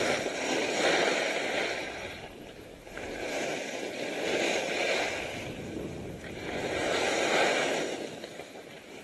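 Skis hissing and scraping over packed snow as the skier carves turns, the sound swelling and fading about every three seconds.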